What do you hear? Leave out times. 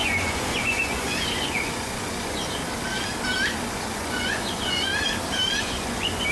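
A small songbird singing, a running series of short, high chirps and quick slurred notes.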